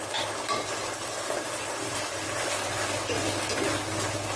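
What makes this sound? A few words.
frying food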